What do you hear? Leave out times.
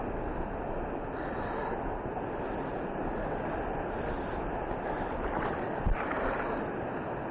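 Steady rush of fast-flowing river water mixed with wind buffeting the microphone.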